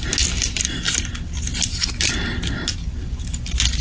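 Small plastic clicks and rubbing from an S.H. Figuarts action figure's joints being worked by hand, with the loudest click about half a second in and a brief scrape around the middle.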